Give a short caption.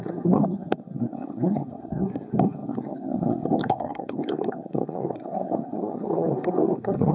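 Water sound heard by an iPhone's microphone sealed inside a waterproof case under a swimming pool's surface: a muffled, gurgling rumble that swells and pulses.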